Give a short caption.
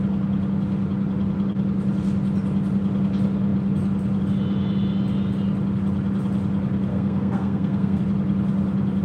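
Pool balls clacking over a steady low hum.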